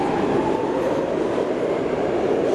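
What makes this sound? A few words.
subway train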